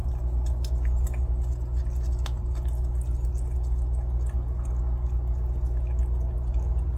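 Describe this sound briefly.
Two prairie dogs gnawing and chewing peanuts in the shell, heard as many small scattered crunches and clicks. A steady low hum sits underneath.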